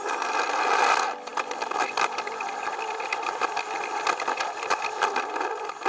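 Plarail battery-powered toy train running fast over plastic track: its small motor whirs while the wheels clatter with rapid, irregular clicks and rattles over the track joints and points.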